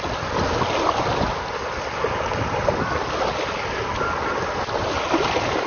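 Small lake waves washing onto a sandy beach, with wind buffeting the microphone in a steady low rumble.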